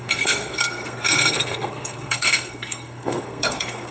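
Cutlery and ceramic dishes clinking in an irregular run of sharp strikes as food is served and eaten at a table, some strikes ringing briefly.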